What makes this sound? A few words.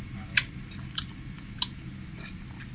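room tone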